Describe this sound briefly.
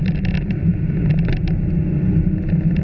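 Rally car engine running hard under load, heard from inside the cabin, with gravel and stones clattering against the underbody in many quick clicks as it drives over a dirt road.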